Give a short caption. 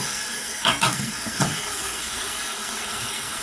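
A steady whirring from a small light-up toy in motion on a hard table.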